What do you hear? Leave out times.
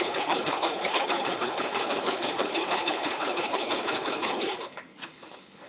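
Toyota Super Jeans J34 sewing machine running steadily through six layers of marine vinyl with its regular metal presser foot, the needle stroking in a fast, even rhythm.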